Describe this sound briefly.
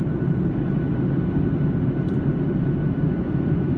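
Inside the cabin of a SpiceJet Boeing 737 in flight: the steady low rush of jet engines and airflow, with a thin steady whine above it.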